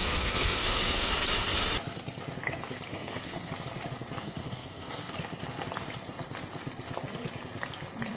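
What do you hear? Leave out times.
Cauliflower florets sizzling in hot oil in a kadai, a dense hiss with many small crackles as they start to fry.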